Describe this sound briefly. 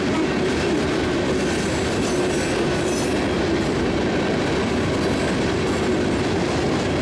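Union Pacific grain train passing, its freight cars rolling by steadily with a constant rumble and frequent clicks of the wheels over the rail.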